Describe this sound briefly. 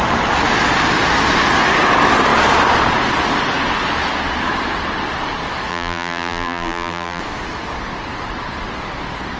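Road traffic on a wet street: cars pass with a hiss of tyres on wet asphalt.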